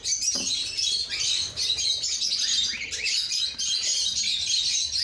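Many caged cockatiels chirping and calling all at once, a dense, unbroken, high-pitched chatter.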